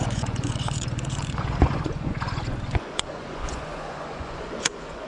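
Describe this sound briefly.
Small stream running steadily, with a few sharp clicks.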